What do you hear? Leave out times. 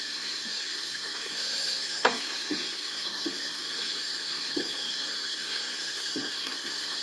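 A pot of pasta at a rolling boil, bubbling and hissing steadily, while a wooden spoon stirs it with a few light knocks.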